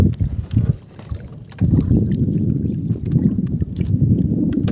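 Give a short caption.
Water sloshing around a small outrigger boat's hull, with wind buffeting the microphone in slow surges.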